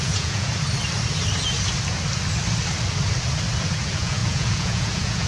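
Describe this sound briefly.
Steady outdoor background noise, a low rumble under an even hiss, with a few faint high bird chirps.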